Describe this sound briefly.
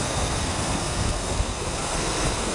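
Steady rushing of a fast river, with an uneven low rumble underneath.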